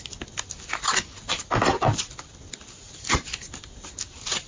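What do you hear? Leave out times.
Glossy slime being squished, stretched and poked by hand: sticky clicks, pops and crackling.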